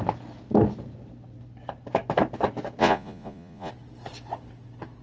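Tarot cards being handled: a sharp snap about a second in, then a quick run of clicks and flicks, with lighter ticks after, as cards are drawn from the deck.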